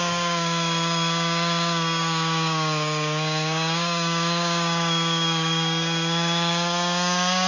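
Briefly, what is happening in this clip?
Husqvarna 372XP two-stroke chainsaw, its muffler outlet opened up, cutting through a thick log at full throttle with a steady high pitch.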